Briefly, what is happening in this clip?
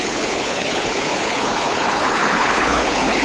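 Dam spillway outflow rushing down a wide river over rocky rapids.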